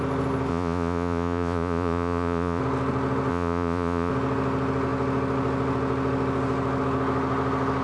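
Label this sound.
bus engine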